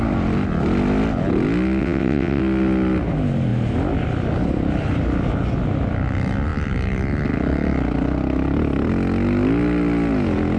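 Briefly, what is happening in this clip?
Several motocross dirt bikes racing, their engines running hard and revving up and down.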